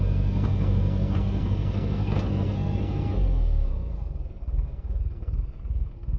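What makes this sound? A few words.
engine, hoe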